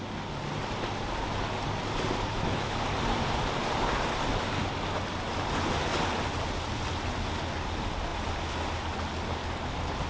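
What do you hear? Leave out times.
Boat engines running over the wash of breaking waves and wind, with a steady low engine hum under the noise.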